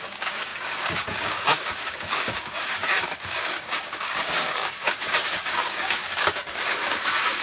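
Inflated latex twisting balloons rubbing and squeaking against each other as a long green balloon is wrapped and twisted into a balloon sculpture, with scattered sharp creaks and clicks.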